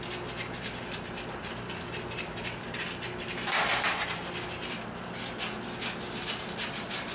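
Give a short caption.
Steel sheet and plastic sheeting handled by hand: a steady crackling rustle.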